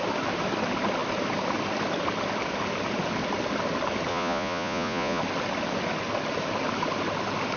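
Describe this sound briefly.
Mountain river flowing over rocks: a steady, even rush of water with no breaks.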